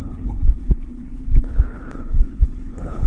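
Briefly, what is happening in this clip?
A low, steady hum with a regular, heartbeat-like throbbing pulse, each beat carrying a faint click.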